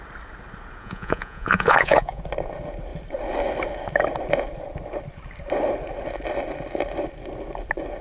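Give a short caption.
Sea water splashing and sloshing around a camera held at the surface.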